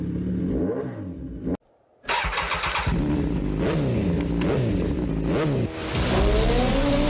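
Kawasaki ZX-10R's inline-four engine revving in sharp blips that rise and fall, cut off for half a second about one and a half seconds in, then pulling steadily up through the revs near the end.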